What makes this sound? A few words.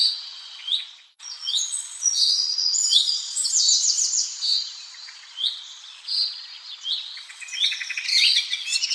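birdsong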